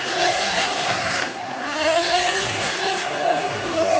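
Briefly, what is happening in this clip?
Pro drift cars sliding through a corner, engines revving up and falling back again and again, with tyres squealing.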